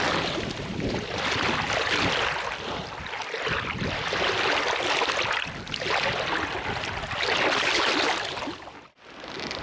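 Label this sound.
water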